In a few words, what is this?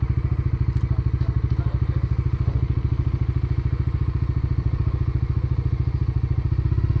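motorcycle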